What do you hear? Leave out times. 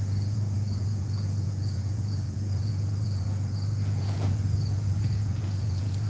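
Insects chirring steadily with a fast, even pulse high in pitch, over a steady low hum.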